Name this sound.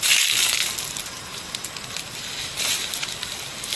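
leaves rustling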